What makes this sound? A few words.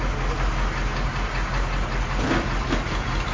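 vehicle engine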